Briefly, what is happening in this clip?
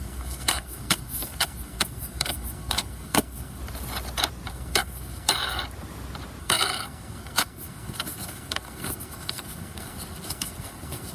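Scattered light clicks and metallic clinks of a small bolt and a saw blade being handled and fitted into the slotted end of an ash buck-saw strut.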